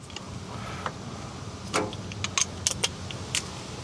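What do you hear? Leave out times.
Hand tools clinking and knocking against engine metal in irregular, sharp clicks and clanks while bolts and fittings on a diesel engine are worked loose.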